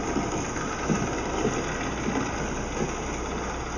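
Steady hiss over a low electrical hum, the noise of a poor-quality recording, with faint, indistinct low sounds under it.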